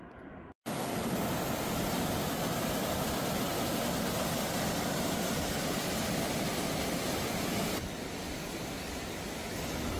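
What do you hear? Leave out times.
Rushing mountain river or cascade: a loud, steady roar of water.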